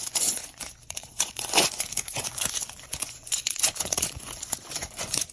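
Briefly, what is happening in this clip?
Foil wrapper of a Bowman baseball card pack being torn open and crinkled in the hands.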